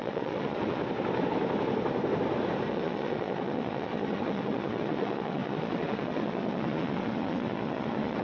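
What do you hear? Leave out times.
Chinook tandem-rotor helicopter flying overhead, its rotor blades beating in a steady, rapid chop.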